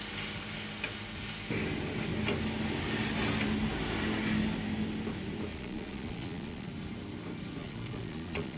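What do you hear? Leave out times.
Diced chicken and onion sizzling in a non-stick frying pan as a spatula stirs and scrapes them around, with a few sharp knocks of the spatula against the pan.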